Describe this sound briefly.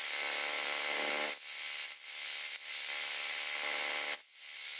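The small gas engine of a Woodland Mills HM122 portable band sawmill running under throttle, its pitch dropping and climbing back several times, over a steady cutting hiss.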